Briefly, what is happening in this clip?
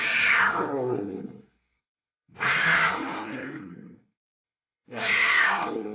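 Leopard calling.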